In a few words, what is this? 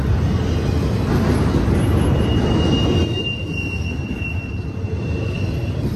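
freight train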